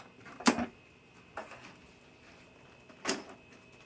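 A few sharp knocks and clicks from an upright commercial vacuum cleaner being handled: the loudest a little under a second in, a lighter one about a second later, and another past the three-second mark.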